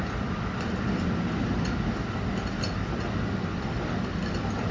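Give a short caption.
Interior noise of a JR Kobe Line Special Rapid electric train running at speed: a steady rumble of wheels on rail.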